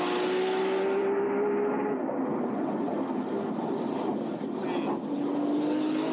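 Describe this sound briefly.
Nissan Skyline GT-R R34's twin-turbo straight-six, tuned to about 670 hp, pulling hard from inside the stripped-out cabin.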